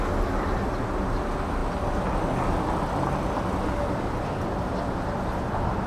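Steady street ambience: road traffic running along the street beside the walkway, an even rumble with no single standout event.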